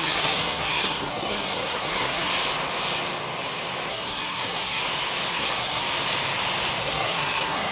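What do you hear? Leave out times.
Jet engines of an Airbus A320 running loud and steady as it rolls along the runway.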